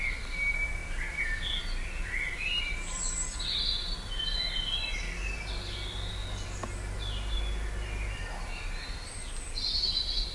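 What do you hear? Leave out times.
Dawn chorus: several songbirds singing at once, with overlapping chirps, trills and warbled phrases, over a steady low rumble.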